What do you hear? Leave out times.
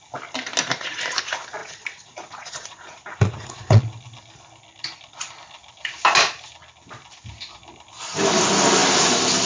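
Knocks and clatter on a kitchen counter.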